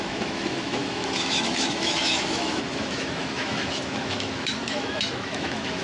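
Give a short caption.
Steel spatulas scraping and clicking on a flat-top griddle, in clusters of quick strokes with a few sharp taps, over a steady sizzle of bread frying in butter and egg.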